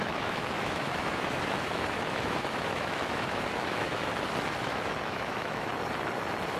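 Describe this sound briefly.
DJI Phantom 3 4K quadcopter in flight, heard from a camera strapped right under it: a steady rush of propeller wash over the microphone with a faint high motor whine.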